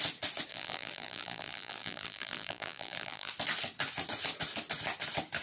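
Tarot cards being shuffled by hand: a quick, steady run of small card slaps and clicks, about eight to ten a second, that stops abruptly at the end.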